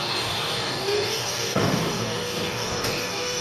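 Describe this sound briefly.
Enerpat AMB T250 hydraulic metal baler compressing mattress springs: its hydraulic power unit hums steadily under load.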